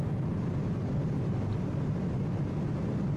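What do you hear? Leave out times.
Steady cabin noise of a Boeing 777-200ER cruising: a loud, even rush of engine and airflow noise.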